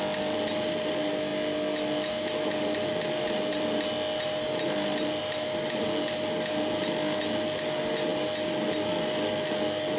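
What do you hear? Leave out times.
Chromatix CMX-4 flashlamp-pumped dye laser firing repeatedly.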